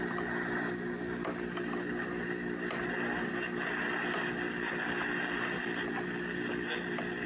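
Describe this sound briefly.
1959 Bulova Model 120 vacuum-tube AM clock radio giving out steady static hiss over a low hum, with a few sharp crackles and no programme audible.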